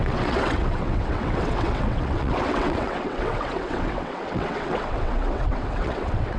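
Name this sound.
wind and water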